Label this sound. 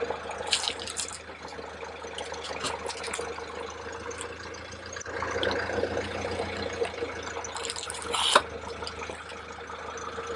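car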